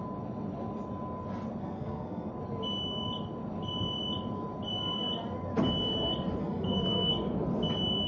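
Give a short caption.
Door-closing warning on a commuter electric train.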